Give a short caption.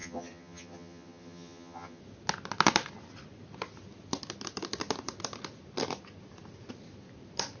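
Close-miked slime handled by fingers: a string of sharp little clicks and crackly pops.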